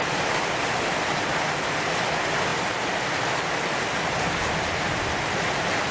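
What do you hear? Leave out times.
Heavy rain pouring steadily onto the leaves of a pomegranate tree: a dense, even hiss of countless drops that holds the same level throughout.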